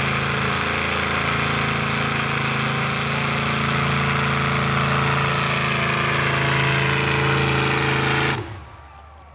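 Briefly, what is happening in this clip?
Mud-bog truck engine running hard at high revs with a loud, rough, rattling note as the truck ploughs through the mud pit.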